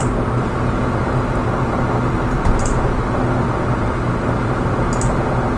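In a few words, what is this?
computer mouse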